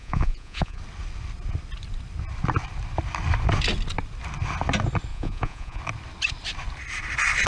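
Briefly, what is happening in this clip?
Irregular knocks and clatter of gear against a small boat, over a low rumble of wind on the camera microphone.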